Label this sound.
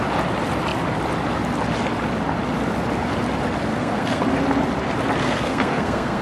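river water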